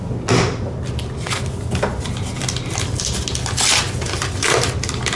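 Foil card-pack wrapper being handled and slit open with a small blade: scattered crinkling and short rips, the loudest about three and a half seconds in.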